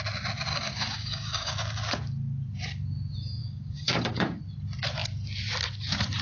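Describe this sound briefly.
A knife slitting the packing tape along a cardboard box, in rasping strokes.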